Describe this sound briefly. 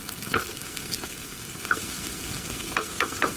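Solid-fuel tablet stove burning under an aluminium mess tin with a soft, steady crackling hiss. Scattered light clicks and taps come from the tin being handled.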